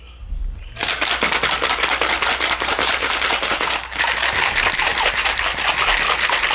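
Copper cocktail shaker shaken hard, its contents rattling rapidly. The rattling starts about half a second in and breaks off briefly about three and a half seconds in before going on.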